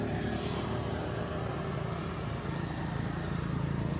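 A motor engine running steadily, getting a little louder near the end.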